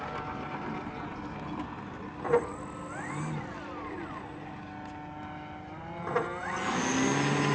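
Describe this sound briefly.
Engine of a radio-controlled high-wing model airplane in flight, its pitch sliding up and down as the plane passes and turns.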